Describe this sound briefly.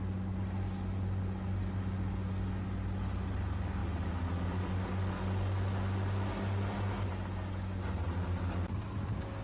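Crawler bulldozers' diesel engines working, a loud steady low drone with a deep hum that shifts slightly in pitch a few times as the machines push dirt.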